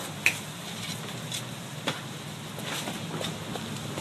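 Near quiet, with a few faint, sharp clicks and taps, the clearest about half a second in.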